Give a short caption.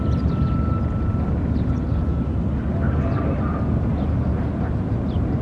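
Passenger train heard from afar as it crosses a railway bridge: a steady low rumble of the train on the track.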